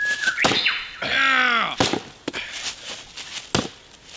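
Three sharp chopping strikes, about half a second in, at two seconds and near the end, from a man swinging a tool down at the ground. Between the first two strikes comes a man's drawn-out cry.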